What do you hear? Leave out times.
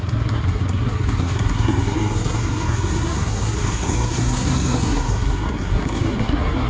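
Hero Xpulse 200 motorcycle's single-cylinder engine running steadily while riding on a dirt road, heard from the bike's own camera with road noise.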